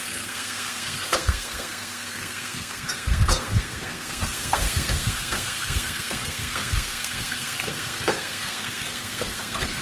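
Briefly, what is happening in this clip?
Diced potatoes and vegetables sizzling in oil in a frying pan while being stirred with a wooden spoon, which knocks against the pan now and then.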